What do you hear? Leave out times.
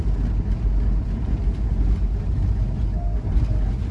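Steady low rumble of engine and tyre noise heard from inside the cab of a Kia Bongo III camper van driving slowly.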